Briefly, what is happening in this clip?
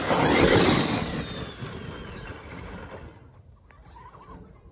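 ECX Amp radio-controlled car's electric motor and drivetrain whining as the car drives past.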